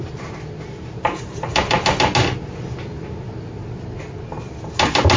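Light clicking taps in quick runs: a single click, then about six in rapid succession around one and a half seconds in, and a louder short cluster near the end.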